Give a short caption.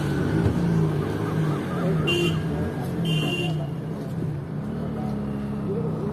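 Street noise: indistinct voices and traffic rumble, with short vehicle horn toots several times.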